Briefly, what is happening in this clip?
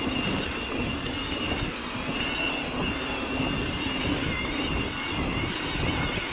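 Electric mountain bike ridden along a dirt trail.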